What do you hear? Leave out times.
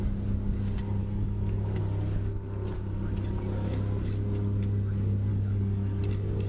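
An engine running steadily at a constant pitch.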